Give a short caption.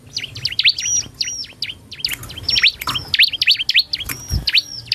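Bar-winged prinia (ciblek) singing vigorously.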